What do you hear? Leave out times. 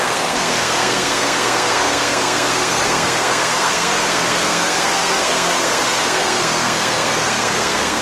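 Beechcraft Musketeer's piston engine and propeller running steadily on the ground with the cowling off, a loud even rush over a low engine hum. It is a post-maintenance ground run to check the repaired starter and vacuum pump and to charge the battery.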